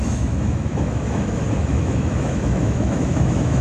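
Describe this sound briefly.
Freight train cars, tank cars and centerbeam flatcars, rolling past.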